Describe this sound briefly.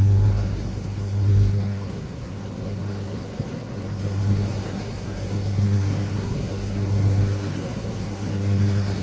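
V-S45 cable granulator running.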